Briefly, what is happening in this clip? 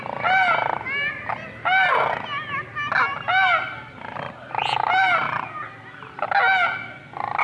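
Caged partridges calling over and over.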